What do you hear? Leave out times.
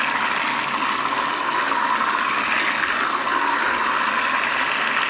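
Stick blender whirring through thickening soap batter (oils with a goat-milk lye solution), blending it toward a thick trace for hot-process soap.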